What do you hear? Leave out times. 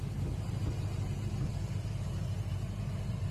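A 1967 Pontiac GTO's 400 cubic-inch V8 idling steadily.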